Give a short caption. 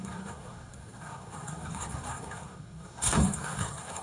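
A cat batting a ping pong ball around a bathtub.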